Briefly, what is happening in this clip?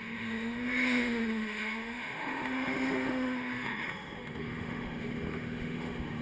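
Rallycross race cars running on the track, engines revving up and dropping again and again through corners and gear changes.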